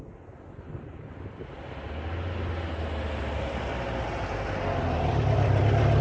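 1956 Volkswagen Beetle's air-cooled flat-four engine, a 2276 cc build with a Sidewinder exhaust, driving up, its low rumble growing steadily louder as the car approaches and pulls up alongside.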